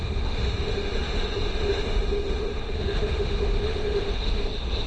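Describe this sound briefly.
Windsurf board planing at speed: water rushing and slapping under the hull, heavy wind buffeting on the microphone, and a steady hum.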